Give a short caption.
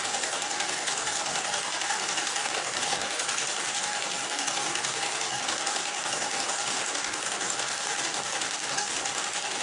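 Richpeace computerised embroidery machine stitching at speed: a rapid, even clatter of needle strokes over a constant whine.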